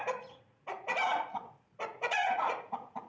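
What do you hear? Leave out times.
Chicken calling over and over.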